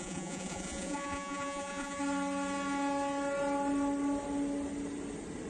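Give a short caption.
Passenger train coaches running past at speed.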